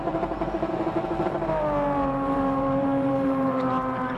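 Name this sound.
car engine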